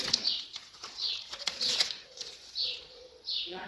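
A short high chirp repeating every second or less, typical of a small bird calling, over a faint crinkle of plastic zip-lock bags being handled.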